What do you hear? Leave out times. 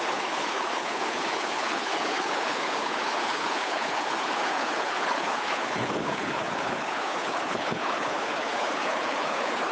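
River rapids: whitewater rushing steadily over rocks at a small falls.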